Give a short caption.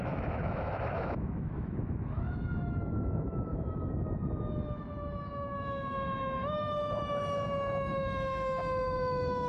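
Spartan fire engine's mechanical siren winding down.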